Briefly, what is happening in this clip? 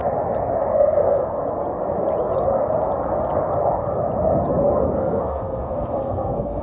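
Distant roar of a Northrop T-38 Talon's twin turbojet engines as the jet flies off high overhead, a steady, loud noise that swells and eases slowly.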